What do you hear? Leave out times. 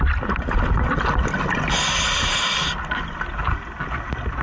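Scuba diver breathing through a regulator underwater.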